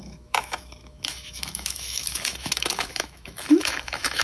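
Plastic cat-treat packets crinkling and rustling as they are handled, getting busier from about a second in. Near the end there is one brief voiced sound, the loudest moment.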